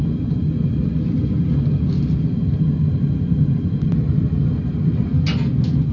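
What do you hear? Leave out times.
Forge running with a steady low roar while the blade reheats.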